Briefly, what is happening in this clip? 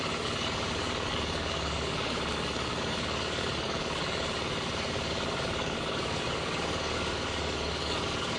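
Small wooden motorboat's engine running steadily while under way across open water.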